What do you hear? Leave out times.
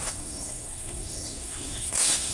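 A banana plant being pulled down with a bamboo pole: sharp snaps and rustling of leaves and stalk.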